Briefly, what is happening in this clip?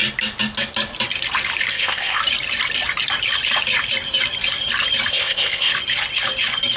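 Wire whisk beating egg, water, yeast and sugar in a glass bowl: fast, even strokes.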